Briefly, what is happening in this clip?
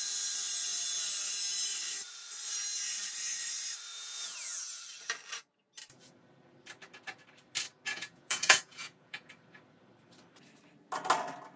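Greenworks cordless angle grinder with a cutting disc running and cutting through a thin steel rod, in two long stretches of steady whine and grinding with a short break between. After it stops, a run of sharp metal clicks and knocks as parts are handled.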